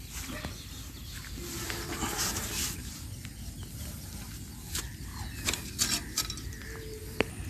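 Hand earth auger being turned in damp soil to bore a post hole, with soft scraping and a few short knocks of grit and stones against the blade. A bird calls with short curving chirps near the end.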